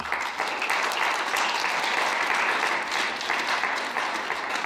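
Audience applauding, breaking out just after the start and easing off near the end.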